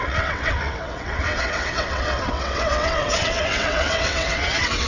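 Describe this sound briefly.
Electric motor and gear drive of RC crawler trucks whining, the pitch rising and falling with the throttle.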